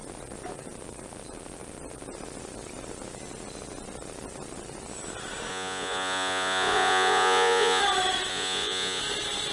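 Small carbon-fibre quadcopter's four 2840kv brushless motors and three-blade 6x3 props running as it hovers: a loud, steady whirring rush. About halfway through, a motor whine comes in and rises and falls in pitch as the throttle changes.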